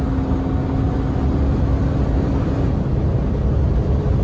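Steady low rumble of road and engine noise inside a car's cabin, with a faint hum that fades out about three seconds in.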